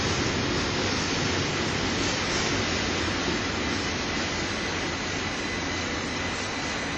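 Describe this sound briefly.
ÖBB Bombardier Talent electric multiple unit running into the platform and slowing: a steady rolling rumble of wheels on rail that eases off gradually.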